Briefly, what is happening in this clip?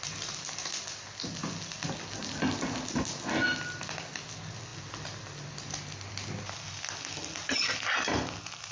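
Egg and roti frying in oil on a flat griddle (tawa): a steady sizzle with small crackles.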